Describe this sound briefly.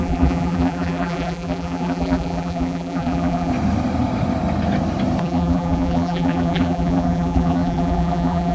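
Steady low mechanical hum, like an engine running nearby, holding an even pitch throughout, with a few faint clicks.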